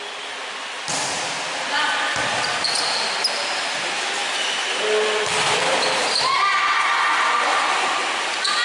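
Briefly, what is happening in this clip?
Indoor volleyball match in an echoing hall.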